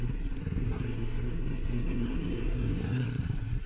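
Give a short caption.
A small engine running steadily.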